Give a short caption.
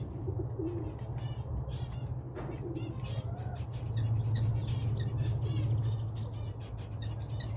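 Small wild birds chirping and twittering throughout, with low, scattered coos from Birmingham Roller pigeons.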